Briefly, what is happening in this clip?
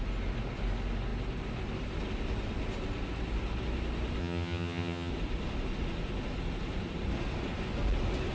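Bus diesel engine running loudly under way, heard from the cab right beside the engine cover, its note rising and falling with engine speed.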